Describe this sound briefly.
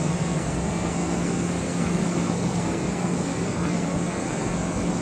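Surf breaking and washing onto the beach, with the steady low hum of motorboat engines running out on the water.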